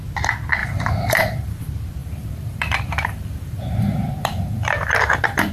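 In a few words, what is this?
hair trimmer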